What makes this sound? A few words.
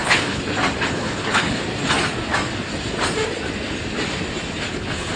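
train wagons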